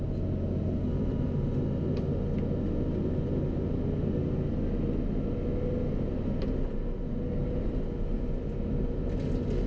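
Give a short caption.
John Deere 50D mini excavator's diesel engine running steadily under load while its boom-mounted hydraulic brushcutter head works, with a steady whine over the engine.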